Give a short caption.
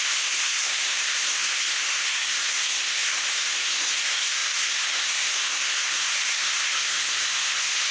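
N-scale TOMIX model of a Toei 10-300 series train running on its track.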